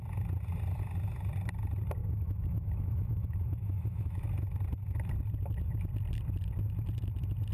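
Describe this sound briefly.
Wind buffeting the microphone of a camera riding along on a road bike in motion.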